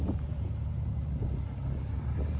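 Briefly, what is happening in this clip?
DeLorean DMC-12's rear-mounted V6 running with a low, steady hum as the car moves off and drives slowly past.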